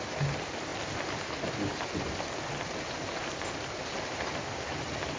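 Steady rain falling outside, an even hiss with scattered individual drops ticking close by.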